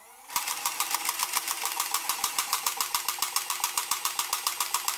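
Nerf Stryfe flywheel motors spinning up with a rising whine. About half a second in, the AutoStryfe's 130-motor gearbox pusher starts cycling with a rapid, even clacking about nine times a second over the motor hum, then stops near the end.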